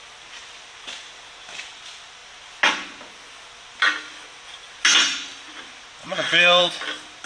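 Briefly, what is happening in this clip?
Five sharp metal clanks of small steel pieces being knocked and set down on a steel frame, each ringing briefly.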